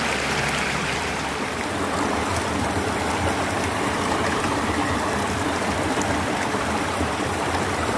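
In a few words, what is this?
creek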